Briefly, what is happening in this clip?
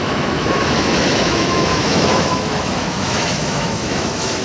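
Airbus A340-600's four Rolls-Royce Trent 500 jet engines as the airliner passes low on final approach.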